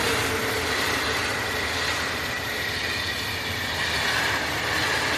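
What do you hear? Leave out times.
PKP Intercity passenger train passing at speed on the adjacent track.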